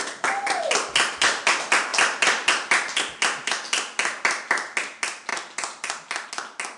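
Applause at the end of a performance, with loud, close hand claps at a steady pace of about five a second standing out. It tapers off toward the end. A short falling vocal cheer rises over it about half a second in.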